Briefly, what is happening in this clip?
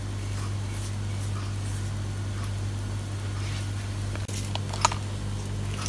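Steady low hum from a kitchen appliance, with a few light clicks and taps as pastry utensils and a bowl are handled and seeds are sprinkled.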